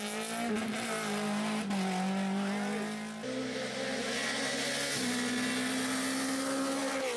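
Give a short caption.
Renault Clio rally car's four-cylinder engine at full race revs, its pitch climbing and dropping again and again through gear changes and corners.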